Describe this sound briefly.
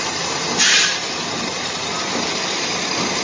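Metal lathe turning a steel workpiece, the tool bit cutting and peeling off curled chips: a steady machine-and-cutting noise with high whining tones.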